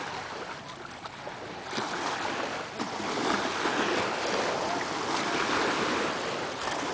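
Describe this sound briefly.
Small waves washing onto a sandy shore in shallow water.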